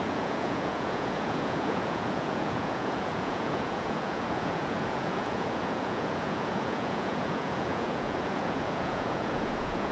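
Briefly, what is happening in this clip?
Stream water rushing over rocks in a steady, unbroken rush.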